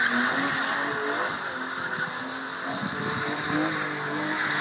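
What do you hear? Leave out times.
BMW M3's straight-six engine revving hard.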